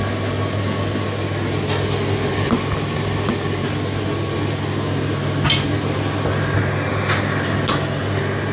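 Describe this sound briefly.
Occasional clinks and knocks of non-stick pans, glass lids and plates shifting in an open dishwasher's racks, over a steady low hum.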